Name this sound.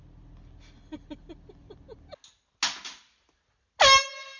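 air horn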